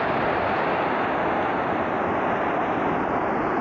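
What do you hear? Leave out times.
Wind rushing over the camcorder microphone together with rough, wind-blown surf breaking on a rocky shore.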